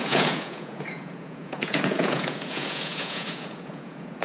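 Plastic bag of Korean red chili pepper flakes crinkling and rustling while a metal measuring cup scoops flakes out of it, with one short tap near the end.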